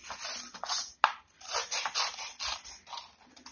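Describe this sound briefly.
Scissors cutting a circle out of a sheet of paper: a long run of short, irregular snips, with the paper rustling as it is turned.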